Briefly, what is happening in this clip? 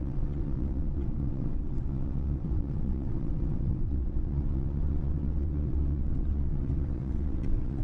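Car driving at a steady pace: continuous low rumble of road and engine noise.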